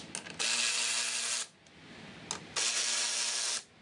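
Cordless electric ratchet running in two bursts of about a second each, spinning out T30 Torx screws, with a few short clicks before each burst.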